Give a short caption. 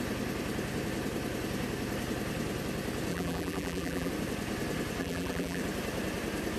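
Mobile rice-milling machine running steadily, its engine and mill working at a constant pace as paddy is milled.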